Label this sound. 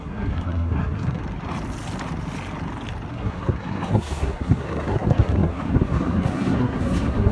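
boat motor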